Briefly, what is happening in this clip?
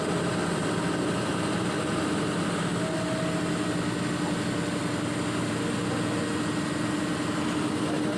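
Heavy machine engine running steadily at low revs, a continuous even hum, as a telescopic crane holds a long beam in the air.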